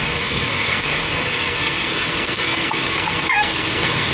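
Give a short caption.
American Bully chewing a treat, with faint scattered clicks of teeth.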